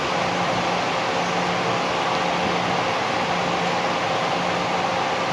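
Steady mechanical hum and hiss, with a low tone that drops out and comes back every second or so.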